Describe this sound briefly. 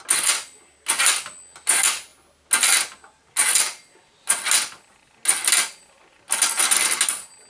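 The dual clockwork spring motor of a Marx #21 tinplate windup diesel locomotive (two Marx riser-gear motors spliced together) being wound by hand.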